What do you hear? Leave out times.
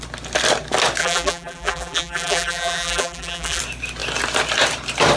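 Rummaging through a plastic makeup box for an eyebrow pencil: small items clicking and clattering against the plastic, with crinkling rustles.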